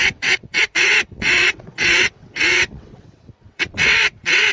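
Duck call held in a black Labrador's mouth, sounding a string of quacks with the dog's breaths: quick short ones at first, then longer drawn-out ones, a pause of about a second past the middle, then more quacks.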